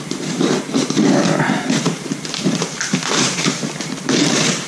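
A cardboard shipping box being cut open and handled: a run of small clicks, scrapes and crinkles, with a louder, longer rasp about four and a half seconds in.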